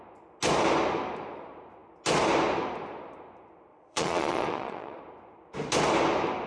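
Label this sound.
pistol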